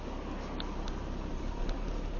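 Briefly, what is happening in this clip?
Car driving, with a steady road and engine rumble.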